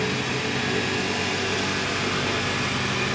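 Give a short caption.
Cable caterpillar haul-off running steadily, its drive motor humming with several steady low tones over a mechanical hiss.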